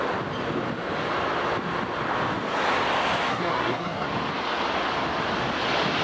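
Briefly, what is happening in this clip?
Jet engine roar from an Air France Airbus A380's four turbofans as the airliner rolls along the runway, a steady rushing noise with wind buffeting the microphone.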